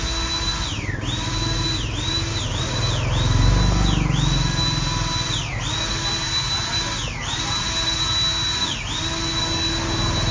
Sound effects > Other mechanisms, engines, machines
Máy Thỏi Không Khí - Air Blow Machine 1
Air blow machine for clean house. iPhone 7 Plus 2026.01.20 16:34